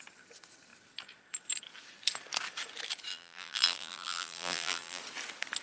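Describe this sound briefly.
Loose stones and stone flakes clicking and scraping against each other and the rocky ground as they are handled.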